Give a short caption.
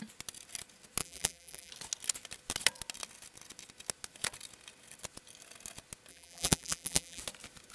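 Scattered small clicks, taps and scrapes of a screwdriver taking out case screws and of hands shifting and lifting off the sheet-metal cover of a Sony CHC-CL5MD mini hi-fi.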